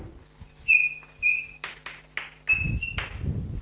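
Chalk writing on a blackboard: short, high-pitched squeaks of the chalk, two about a second in and another near three seconds, amid the taps and scratches of the strokes.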